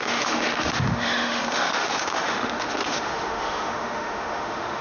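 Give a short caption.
Handling noise from a handheld camera: irregular clicks, knocks and scrapes over a low background haze. It sits between two edit cuts to dead silence.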